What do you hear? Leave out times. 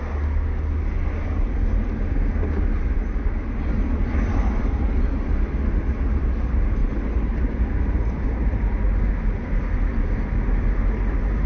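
Steady low rumble of a Nissan X-Trail being driven, heard from inside the cabin: tyre noise on the road and the engine running at cruising speed, with no sudden changes.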